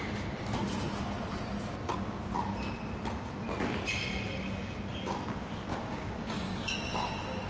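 Tennis ball struck back and forth in a hard-court rally: racket hits on the ball, the louder ones with a short ringing ping from the strings, and ball bounces in between, about half a dozen sharp knocks in all. A steady low hum runs underneath.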